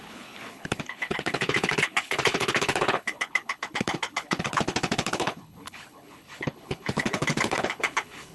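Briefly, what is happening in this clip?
Small hammer tapping small nails into particle-board strips on a particle-board panel.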